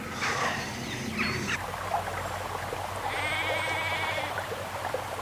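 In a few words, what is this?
sheep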